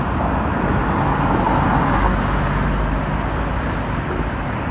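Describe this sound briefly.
Road traffic: cars passing on a street, the noise swelling and fading several times over a low rumble.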